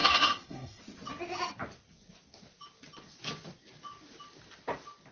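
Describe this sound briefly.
Goats bleating.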